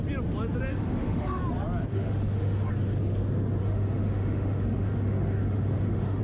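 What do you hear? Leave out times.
Loud steady drone of a small jump plane's engine and propeller heard inside the cabin during the climb.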